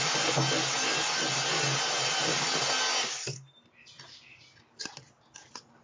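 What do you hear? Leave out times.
Panasonic electric hand mixer running at a steady speed, its beaters whisking melted butter into cake batter.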